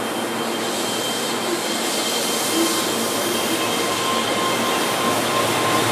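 Keihan 13000-series electric commuter train pulling away from the platform and gathering speed, its running noise growing steadily louder, with thin steady whining tones over it.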